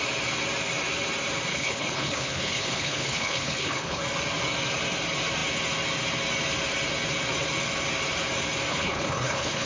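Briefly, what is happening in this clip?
Band-saw log cutter of a small toilet paper making machine running steadily, its motor and band blade giving a constant mechanical hum with high steady tones.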